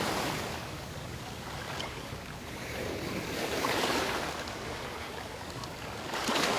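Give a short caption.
Small sea waves breaking and washing up a sandy beach.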